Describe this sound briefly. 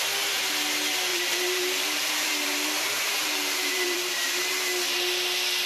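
Stand-mounted electric diamond core drill with a 4-inch core bit running steadily while cutting into concrete. Its steady motor whine dips slightly in pitch now and then.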